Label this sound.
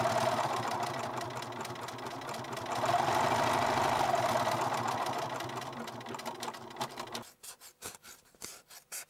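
sewing machine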